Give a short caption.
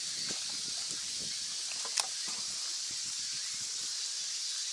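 Cicadas in the summer woods making a steady, high, hissing drone.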